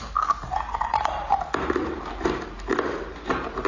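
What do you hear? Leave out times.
Hard crushed ice being bitten and chewed close to the microphone.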